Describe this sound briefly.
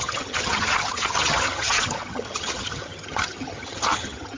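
Water splashing and sloshing close to the microphone.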